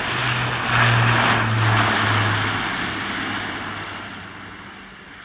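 Airbus A400M's four TP400-D6 turboprop engines at high power on a takeoff run: a loud rushing drone over a steady low propeller hum. It is loudest about a second in as the aircraft passes, then fades as it moves away.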